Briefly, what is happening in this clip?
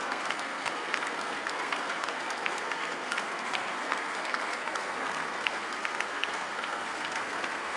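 Large audience applauding without pause, dense overlapping clapping.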